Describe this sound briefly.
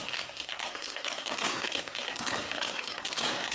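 Tap shoes striking a stage floor in fast, continuous runs of sharp clicks, an unaccompanied tap solo.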